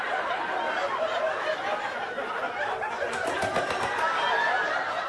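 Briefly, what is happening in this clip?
A comedy-club audience laughing together.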